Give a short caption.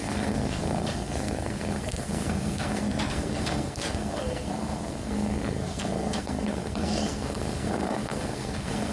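American Shorthair kitten purring quietly and without a break, a low pulsing rumble, with a few faint clicks.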